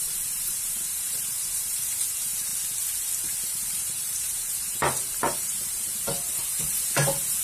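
Chopped leeks sizzling in olive oil in a stainless steel pan, a steady hiss. Over the last three seconds a wooden spoon stirring them knocks sharply against the pan several times.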